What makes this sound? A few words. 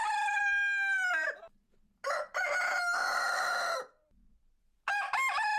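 rooster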